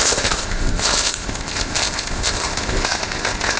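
Paper packaging crinkling and rustling in the hands as it is opened, in a quick run of small crackles.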